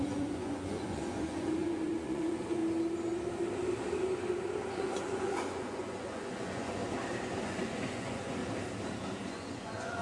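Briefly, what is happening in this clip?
A Tobu 10030 series electric commuter train with field-chopper control pulls away from the platform and accelerates.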